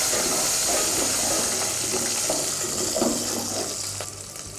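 Peeled shallots frying in hot oil with fennel and cumin seeds: a loud sizzling hiss that gradually dies down and fades out near the end.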